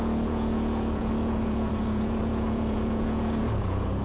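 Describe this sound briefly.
Can-Am Renegade 800R ATV's V-twin engine running hard and steady under throttle on the trail.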